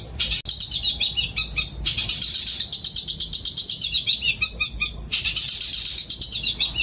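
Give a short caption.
Caged long-tailed shrike singing loudly and almost without pause: a fast, chattering run of high notes packed with mimicry of the squabbling chatter of fighting tree sparrows.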